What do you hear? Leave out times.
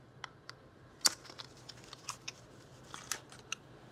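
Small cardboard and plastic packaging being handled as remote controls are unpacked.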